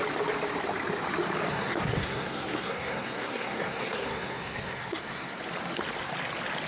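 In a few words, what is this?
creek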